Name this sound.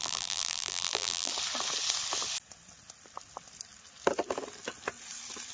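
sizzle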